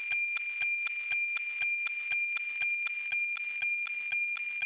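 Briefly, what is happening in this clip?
NOAA 19 weather satellite's APT image signal as received by a software-defined radio.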